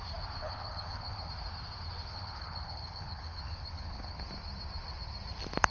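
Crickets chirring in one steady high-pitched drone over a low rumble, with a single sharp click just before the end.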